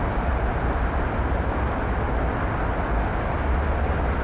South Bank, London - Birds Crowing and Cawing
Birds and the drone of the city.
London, UK